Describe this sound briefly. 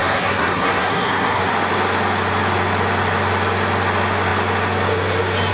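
Borewell drilling rig running steadily, a constant low engine hum under loud grinding noise, with a few scattered knocks.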